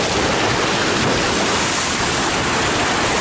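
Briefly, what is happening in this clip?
Floodwater of the Caroní River, swollen after heavy rain, rushing through wide rapids and falls: a loud, steady whitewater rush.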